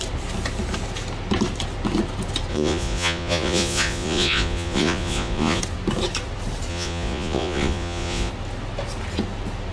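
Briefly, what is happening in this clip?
Tarot cards being gathered up from a table and laid down again: faint, scattered soft clicks and rustles of card stock.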